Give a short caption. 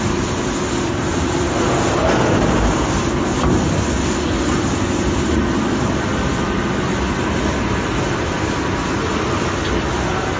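Cold-roller paper laminating machine running steadily, its rollers and conveyor turning.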